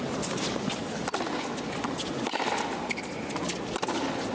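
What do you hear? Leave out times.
Tennis ball struck by rackets in a baseline rally on a hard court.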